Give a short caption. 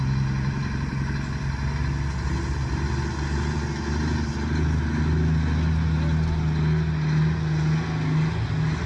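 Semi truck's diesel engine pulling away under load.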